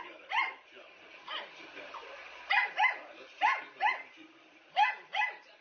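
A dog barking: sharp, high-pitched barks, mostly in quick pairs, about ten in all.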